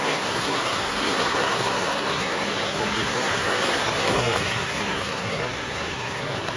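Lionel O-gauge model steam train with freight cars running close by on three-rail track: a steady rushing rumble of metal wheels rolling on the rails, with a faint repeating beat.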